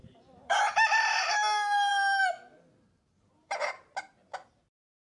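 Rooster crowing: one long crow of about two seconds, starting about half a second in and dropping slightly in pitch at the end, followed by three short calls.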